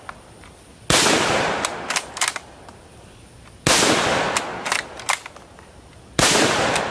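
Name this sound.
rifle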